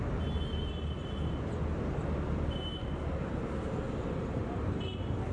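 Steady street traffic noise, with a few brief high-pitched chirps now and then.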